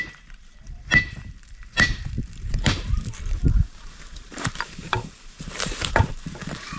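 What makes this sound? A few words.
chopping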